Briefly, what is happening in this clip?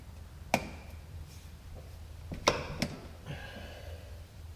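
Adjustable wrench clicking on the steel drain plug of a Kubota tractor's front axle housing as it is fitted and turned, a few sharp metal clicks.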